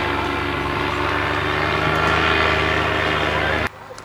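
Steady low mechanical hum of a motor, even in pitch and level, cutting off abruptly just before the end.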